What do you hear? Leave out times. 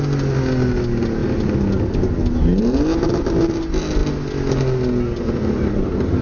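Car engine revving.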